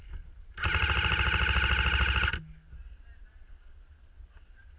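Airsoft electric rifle firing one rapid full-auto burst of nearly two seconds, its motor and gearbox whirring under the fast rattle of shots, with a short low hum as the motor stops. The sound is muffled by the GoPro's underwater housing.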